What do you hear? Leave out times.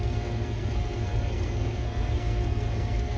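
Gleaner R62 combine harvester running steadily while harvesting wheat, heard from inside its cab: a low, even drone of engine and machinery with a constant mid-pitched whine over it.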